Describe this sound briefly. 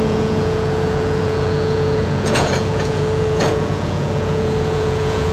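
Amphibious excavator's diesel engine running steadily under working load. A steady whine breaks off and returns several times, and there are scattered clanks and knocks from the machine.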